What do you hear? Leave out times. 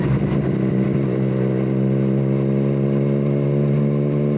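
2017 Triumph Street Triple 765RS's inline three-cylinder engine through a Scorpion Serket exhaust, heard onboard while riding.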